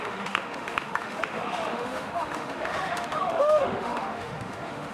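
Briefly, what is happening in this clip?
Indistinct voices of people outdoors, calling and chattering with no clear words, over a steady background hubbub. Scattered short sharp clicks or knocks fall among the voices.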